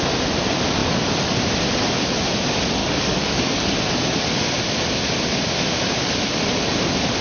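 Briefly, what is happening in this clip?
Water pouring through the open sluice gates of the Rance tidal barrage: a loud, steady rush of churning white water.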